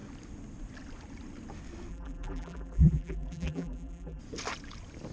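A hooked striped bass splashing at the surface beside a kayak as it is reeled in. There is one loud dull knock about three seconds in, a few light ticks after it, and a short splash near the end.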